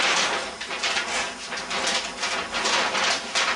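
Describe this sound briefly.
Large paper map rustling and crackling as it is handled and held up.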